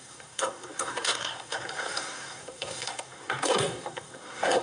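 A few separate clicks and light knocks from hands working at a sewing machine while fabric is set under the presser foot, the loudest a little more than halfway through.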